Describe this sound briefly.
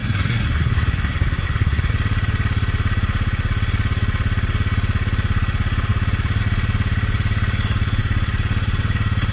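Four-wheel ATV engine running at a steady idle, with an even rapid pulse.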